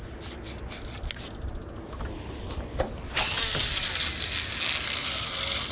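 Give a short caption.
Wind rumbling on the microphone and water lapping against a small aluminium boat, with stretches of hiss and a few sharp clicks from handling a fishing rod and baitcasting reel.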